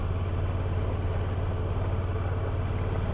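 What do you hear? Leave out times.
Motorcycle engine running at road speed, with tyre noise on a gravel road.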